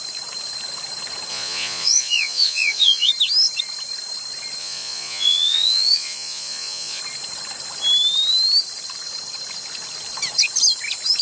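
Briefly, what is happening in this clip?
Forest birdsong.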